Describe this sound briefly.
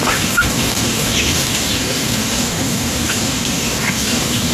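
Young chickens calling as they forage: scattered short, high falling chirps, faint overall, over a faint steady low hum.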